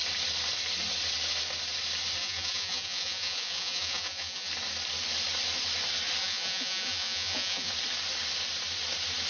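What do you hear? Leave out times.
Ginger-garlic paste frying in hot oil in a pan of chicken pieces, a steady sizzling hiss, stirred with a wooden spatula.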